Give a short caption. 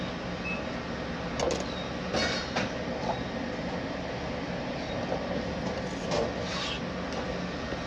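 A scalloped knife knocking sharply on a plastic cutting board a few times while slicing bell peppers, over a steady mechanical hum.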